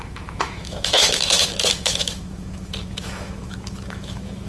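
Yorkshire terrier crunching and chewing a small dog treat: a quick run of crunches about a second in, then a few faint clicks.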